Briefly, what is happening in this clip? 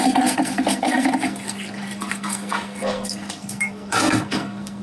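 Chopped banana flower being washed by hand in a metal pressure cooker pot.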